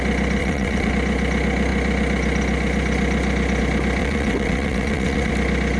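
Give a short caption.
Car engine idling steadily.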